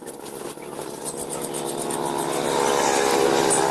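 A motor vehicle's engine running, growing steadily louder from about a second in, over light metallic clicks of bolts and spacers being handled on a steel sprocket.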